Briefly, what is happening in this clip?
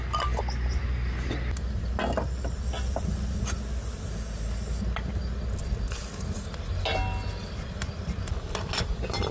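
Scattered sharp clinks of glass jars and dishes being handled, over a steady low wind rumble on the microphone.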